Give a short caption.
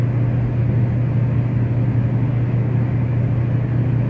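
A steady low mechanical hum over an even background hiss, unchanging throughout.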